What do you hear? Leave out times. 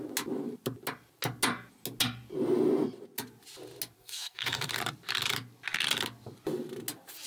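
Small magnetic balls clicking and snapping together in quick, irregular clicks as rows are laid down and pressed into place.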